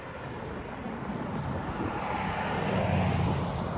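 A motor vehicle passing on the road, its rushing engine and tyre noise growing louder to a peak about two and a half seconds in, then easing off a little.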